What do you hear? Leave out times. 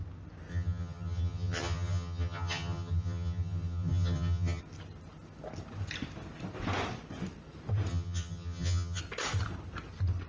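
Hand-eating sounds at a table: chewing and fingers working food in a bowl of soup, with scattered short clicks and soft knocks.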